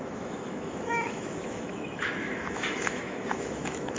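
Footsteps scuffing and clicking on the ground, several steps in the second half, over steady outdoor background noise. About a second in there is one brief high-pitched call.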